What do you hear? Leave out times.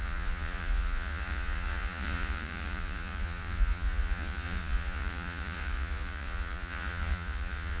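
Outboard motor of an inflatable coach boat running steadily under way, with wind noise on the microphone and water rushing past the hull.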